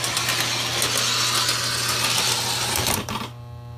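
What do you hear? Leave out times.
O scale model trolley driven by a K-Line diesel motor truck running on three-rail tubular track: a steady, busy rattle and clatter of motor, gears and wheels over a constant electrical hum.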